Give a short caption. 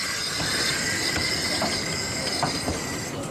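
Narrow-gauge train running along the rails, its wheels squealing in several high, wavering tones, with an occasional click of wheels over rail joints.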